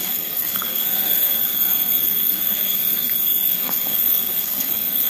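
A steady high-pitched insect drone from the surrounding forest over a soft background hiss, with one faint click about three and a half seconds in.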